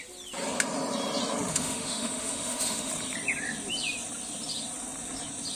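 Handheld butane gas torch burning with a steady hiss, switched on about half a second in to light firewood in an outdoor stove. Small birds chirp now and then over it.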